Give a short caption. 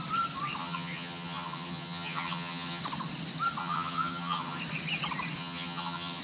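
A bird calling over and over.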